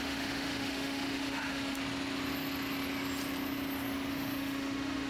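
Flatbed tow truck's engine running as it drives off, a steady hum with one constant tone over street noise.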